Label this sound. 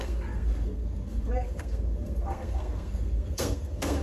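hammer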